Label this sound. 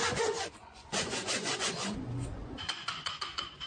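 carving chisel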